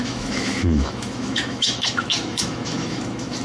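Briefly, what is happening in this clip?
Small pet parrots (conures and a quaker parrot) perched together.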